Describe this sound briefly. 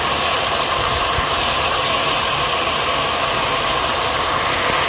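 Pork cubes with red peppers and onion sizzling steadily in an uncovered pan, cooking in their own juices with no water added.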